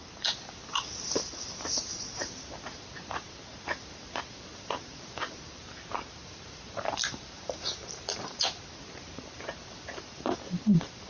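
Close-miked mouth sounds of eating rotisserie chicken: soft chewing and lip smacks in short, scattered clicks, a few of them sharper and louder. Fingers pick at the meat in a small bowl, and a brief low sound comes near the end.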